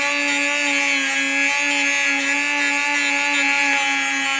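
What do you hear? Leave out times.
Dremel rotary tool with a cut-off wheel running steadily and grinding into the steel of a disc padlock to cut it off: a high whine over a gritty grinding hiss.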